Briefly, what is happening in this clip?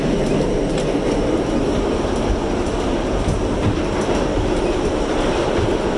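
Subway train running at speed, heard from inside the car: a loud, steady rumble and rattle of wheels on track.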